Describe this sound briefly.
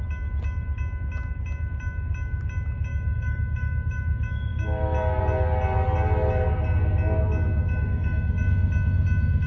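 Approaching freight train's diesel locomotive sounding its multi-chime air horn in long blasts.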